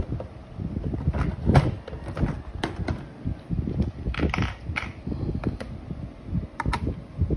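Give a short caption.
Handling noise from hands working on an opened iPhone 6: irregular small clicks and taps, some of them fingertip presses on the display-cable connectors, over a low rumble.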